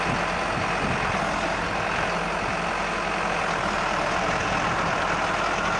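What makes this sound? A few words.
tractor engine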